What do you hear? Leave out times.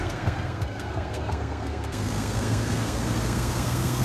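Mahindra 475 DI tractor's diesel engine running steadily as the tractor drives along, a low, even hum.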